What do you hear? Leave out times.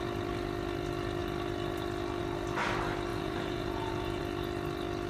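Aquarium air pump humming steadily, with air bubbling through the water of a goldfish bowl.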